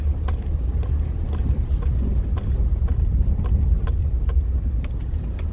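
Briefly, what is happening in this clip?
Vehicle driving over a rough dirt off-road trail, heard from inside the cabin with the windows down: a steady low rumble of engine and tyres, with frequent irregular sharp clicks and knocks as it goes over the rough ground.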